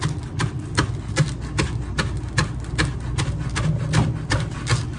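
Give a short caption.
Chef's knife chopping green onions on a plastic cutting board: a steady rhythm of quick knocks as the blade strikes the board.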